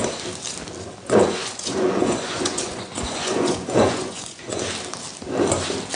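Hands kneading butter and sugar in a glass bowl: irregular soft squelching and rubbing, with two louder squelches at about one and a half and four seconds in.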